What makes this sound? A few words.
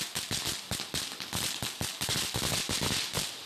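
firework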